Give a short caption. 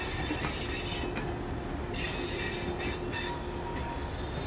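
Heritage passenger carriages rolling slowly past on steel rails: a steady rumble of wheels and running gear with occasional clicks, and high-pitched wheel squeal that comes and goes throughout.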